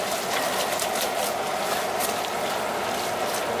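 Browned ground beef with garlic and hot sauce sizzling steadily in a large stainless steel pot, stirred with a wooden spoon, with a few light clicks of the spoon against the pot.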